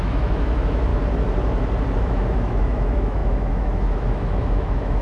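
Steady low drone of running diesel engines around parked tractor-trailers, with a rushing noise over it and no break or change.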